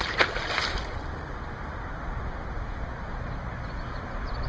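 Largemouth bass splashing into the pond as it is released by hand: one brief splash in the first second. Afterwards a steady low wind rumble on the microphone.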